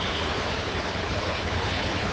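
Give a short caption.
Steady low drone and rumble of a distant approaching EMD GT18LA-2 diesel locomotive, mixed with city background noise.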